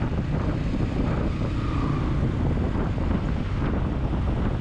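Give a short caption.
Wind buffeting the microphone of a camera mounted on a moving Honda ADV160 scooter, with the scooter's engine and the surrounding traffic running underneath.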